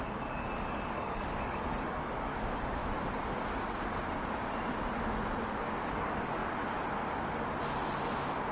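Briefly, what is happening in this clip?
Steady city road traffic noise heard from a bicycle, with faint high-pitched whines coming and going.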